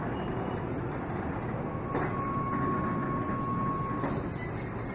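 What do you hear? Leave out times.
Empty container flat wagons of a freight train rolling past on the rails.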